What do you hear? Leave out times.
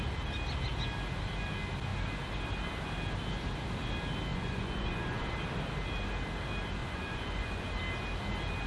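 V/Line N class diesel locomotive (EMD two-stroke V12) running steadily: a continuous low rumble with a few faint, steady high-pitched tones above it.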